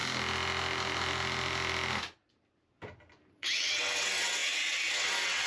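Two hand-held power tools run in turn against the boat's frame. A power tool runs steadily and stops about two seconds in; after a short pause and a brief blip, a cordless angle grinder starts up and runs steadily with a bright, hissing whine.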